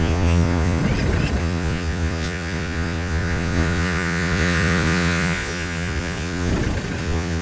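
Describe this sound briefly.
Safari vehicle engine idling steadily, a low rumble with no change in pitch.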